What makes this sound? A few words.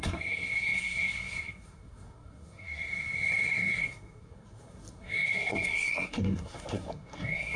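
whistle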